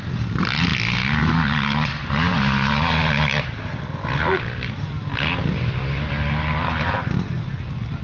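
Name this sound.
dirt bike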